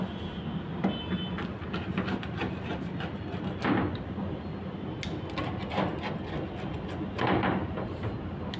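A pizza cutter slicing through a baked pizza's crust on a wooden serving board, with scattered clicks and scrapes and a few louder knocks of the blade on the wood, the clearest about three and a half and seven and a half seconds in.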